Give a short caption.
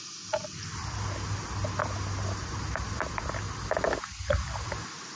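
Wind rumbling on the microphone over a steady hiss, broken by a scattered run of sharp clicks and taps.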